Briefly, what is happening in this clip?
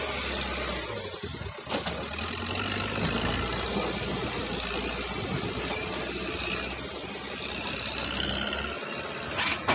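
Backhoe loader's diesel engine running with a steady low drone.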